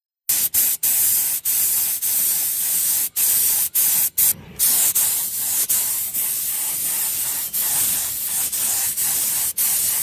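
Spray paint hissing in long steady passes, cut by many brief drop-outs, as black paint goes onto a motorcycle brake disc's hub.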